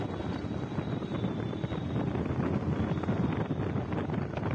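Motorcycle engine running under way, with wind buffeting the microphone.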